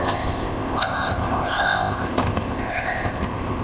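Football players shouting calls to each other on the pitch, with a few sharp thuds of the ball being kicked.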